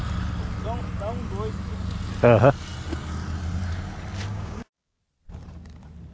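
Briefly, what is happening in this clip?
Motorcycle engine idling steadily.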